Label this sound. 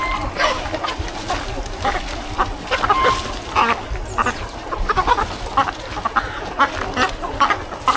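chickens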